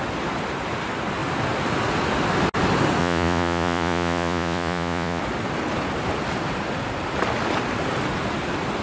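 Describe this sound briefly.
Sea surf washing steadily on the shore, a continuous rush of waves that swells and eases slowly.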